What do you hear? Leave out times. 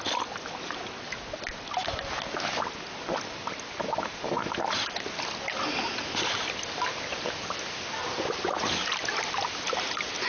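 A pit bull moving through shallow water in a plastic kiddy pool, nosing along the bottom for berries: irregular small splashes and sloshing.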